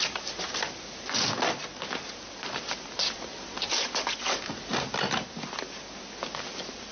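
Scattered knocks, clicks and thuds of people moving about a small room, with two louder thumps about a second in and again about four and a half seconds in.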